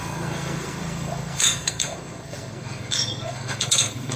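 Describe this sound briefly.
Chuck key clinking on a four-jaw lathe chuck as its jaws are adjusted to centre a brake rotor.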